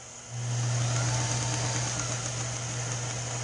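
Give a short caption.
Small electric motor of a rod-building lathe humming steadily as it spins a wrapped fishing rod.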